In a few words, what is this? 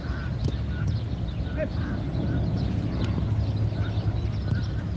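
football kick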